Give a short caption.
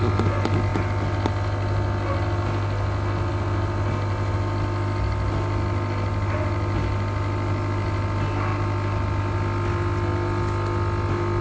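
Arissto Happy Maker 2.0 capsule coffee machine's pump running with a steady low buzzing hum, drawing water from the tank for a first-use rinse cycle.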